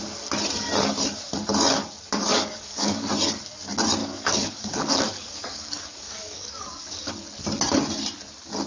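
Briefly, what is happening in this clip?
Metal ladle scraping and clinking against a metal karahi as onion-tomato masala with freshly added red chilli powder is stirred.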